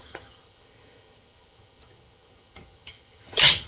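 Small handling sounds at a fly-tying vise: a few faint clicks in an otherwise quiet room, then one sharp, short noise a little past three and a half seconds in, the loudest sound.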